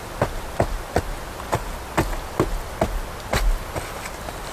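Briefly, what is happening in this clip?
Axe chopping wood.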